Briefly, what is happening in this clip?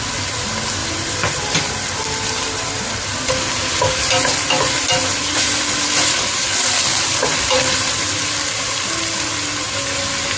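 Chopped onions sizzling in hot olive oil in a stainless steel pot, being sautéed to a light brown.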